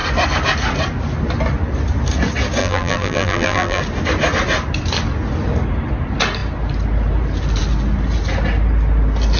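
Hand saw cutting through a wooden plank for firewood in quick back-and-forth strokes, with a couple of brief pauses. A low rumble runs underneath and gets louder near the end.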